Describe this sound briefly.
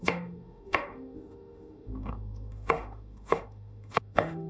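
Chef's knife chopping garlic on a wooden cutting board.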